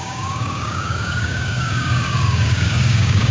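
Police motorcycle escort approaching. A siren gives one slow wail that rises and then falls away about two seconds in, over engine rumble that grows steadily louder.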